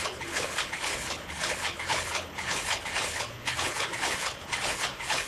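Rapid, irregular metallic clacking from a two-stage mechanical oscillator as its swinging pendulum rocks the steel lever beam. The motion-powered flashlights mounted on the beam rattle and knock with each swing.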